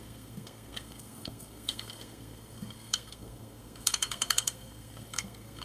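Light, scattered clicks from a valve spring compressor being handled and worked, with a quick run of about eight sharp clicks a little past the middle.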